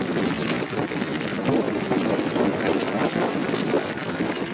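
Constant rustling and scuffing of nylon rain gear as the wearer walks, with a few sharp clicks.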